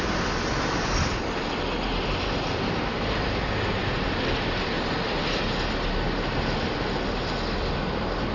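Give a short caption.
Airbus EC135 helicopter's twin turbines and rotor running steadily on the pad before takeoff, a continuous whine and rush heard from a distance.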